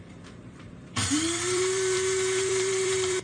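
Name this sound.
coffee grinder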